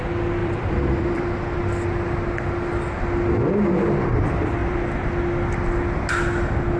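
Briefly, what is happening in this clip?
Dry-dock shipyard ambience: a steady machinery drone carrying one constant hum.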